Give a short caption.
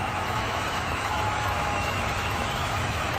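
Steady low-level background noise with a few faint held tones.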